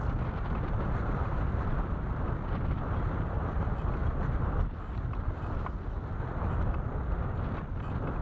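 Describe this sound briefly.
Strong wind buffeting the microphone, a steady rumble with a rushing hiss, over choppy lake water splashing around the boat.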